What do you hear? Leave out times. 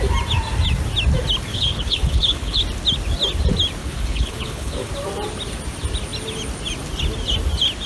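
A group of ducklings peeping continuously.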